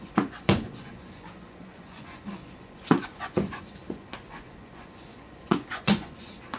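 Wire fox terrier jumping for a tennis ball held overhead: a string of sharp knocks and thumps, several in quick pairs, with dog sounds between them.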